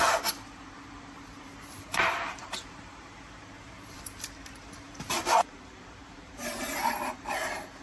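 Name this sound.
scraping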